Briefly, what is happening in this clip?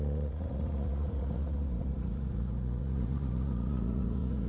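Motorcycle engine running as the bike rides slowly.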